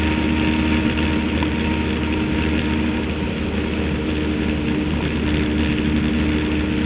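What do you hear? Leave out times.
Motorcycle engine running steadily at cruising speed, with an even rush of wind and road noise.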